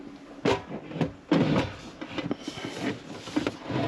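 A portable camping stove with a glass-lidded pot on it is lifted and moved about, giving several knocks and clatters. The sharpest knock comes about two thirds of a second in, and a longer clatter follows about one and a half seconds in.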